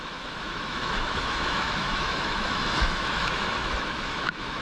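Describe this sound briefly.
Rushing whitewater rapids close around a kayak, a steady loud rush of water with heavy low thumps from waves and the boat hitting the current.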